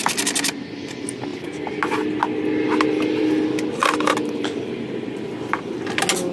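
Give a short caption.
Hands handling rubber hoses and plastic hose fittings, giving scattered clicks and light knocks over a steady low background hum.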